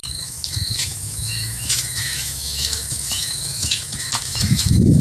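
Steady insect chirping with scattered soft clicks. Near the end, loud irregular thumping and rustling starts as a horse trots off over the field.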